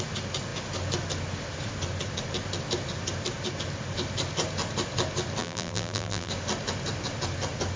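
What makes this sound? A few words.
felting needle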